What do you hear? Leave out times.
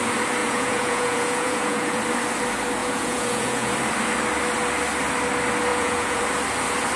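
Maxis twin-motor manual carpet washing machine running steadily, its two round scrubbing heads working over a soapy carpet: a constant motor hum with one steady tone.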